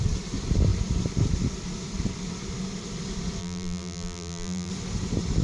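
Locomotive standing and running with a steady low hum, while gusts of wind buffet the microphone now and then.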